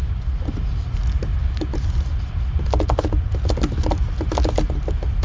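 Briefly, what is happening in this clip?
Typing on a computer keyboard: scattered key clicks.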